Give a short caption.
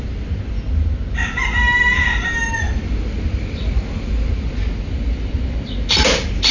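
Airsoft rifle being test-fired to zero its scope.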